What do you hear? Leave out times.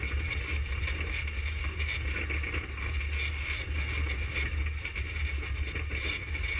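An ATV engine running steadily under way, with a strong low rumble.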